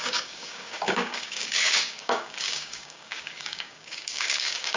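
Packaging crinkling and rustling in irregular bursts as a makeup brush is unwrapped by hand, loudest about two seconds in and again near the end.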